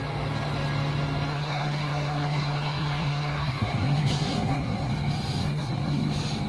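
A vehicle engine idling steadily, a low hum. Two brief rustling sounds come about four and six seconds in.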